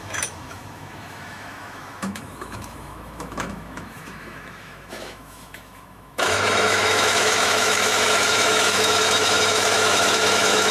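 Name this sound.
milling machine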